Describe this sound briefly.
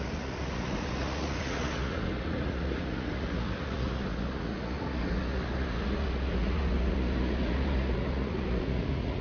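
Steady noise of traffic on a rain-wet street, with wind buffeting the microphone.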